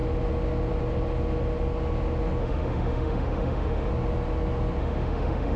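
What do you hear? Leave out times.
Grain mill grinding moist corn into meal, a loud steady machine drone with a constant whine.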